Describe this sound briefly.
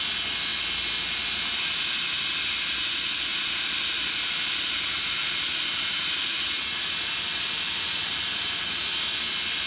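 Belt grinder running a 240-grit compact-grain abrasive belt, with a steel knife blade held against its small contact wheel to grind the bevels: a loud, steady, high hiss of abrasive on steel over the hum of the machine.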